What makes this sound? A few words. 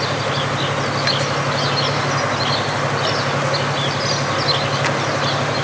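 fire extinguisher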